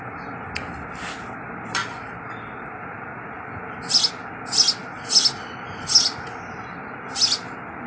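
Sparrow chicks about 25 days old chirping: a few faint short chirps at first, then a run of about nine louder short high chirps from about three and a half seconds in, roughly one a second. These are begging calls given while the chicks are hand-fed from a syringe.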